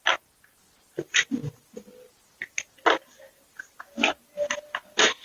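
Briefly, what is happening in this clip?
Plastic toy excavator scoop digging into kinetic sand: faint, irregular crunching scrapes and small clicks.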